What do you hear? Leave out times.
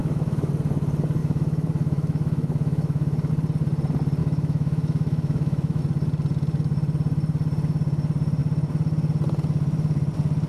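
Go-kart engine running at a steady, nearly constant pitch.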